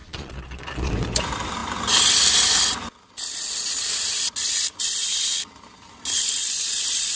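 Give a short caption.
Drill press running with a sanding disc pressed onto the face of a wooden plate, a rough steady sanding rush in several short clips that cut in and out abruptly.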